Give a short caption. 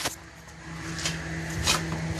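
5.3 L LS V8 in an Oldsmobile Cutlass idling steadily through a 2.5-inch exhaust with Flowmaster Super 44 mufflers, a constant low hum.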